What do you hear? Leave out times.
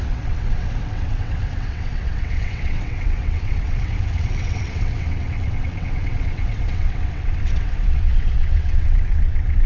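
Inside a matatu minibus moving through city traffic: steady low engine and road rumble.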